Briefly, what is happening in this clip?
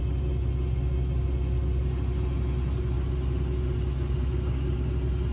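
Combine harvester's diesel engine running steadily: a loud, unbroken low rumble with a constant hum, holding at one speed throughout.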